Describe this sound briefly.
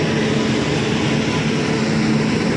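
WAP-7 electric locomotive running at the platform.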